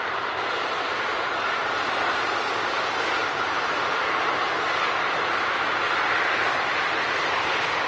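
Steady roar of a Boeing 777's jet engines on approach, with a faint high whine, growing slowly louder.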